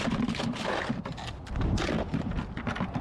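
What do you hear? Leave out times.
Irregular rustling and scraping with short knocks, close to the microphone: handling noise as a caught porgy is dealt with over a plastic bucket.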